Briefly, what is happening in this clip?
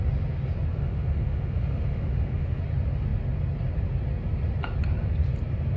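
Steady low rumble of room air handling, with a couple of faint clicks.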